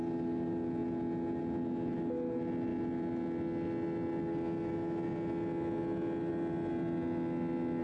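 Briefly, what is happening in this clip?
Steady drone of an airliner in flight heard from inside the cabin: a constant low hum with several fixed tones over a rush of noise.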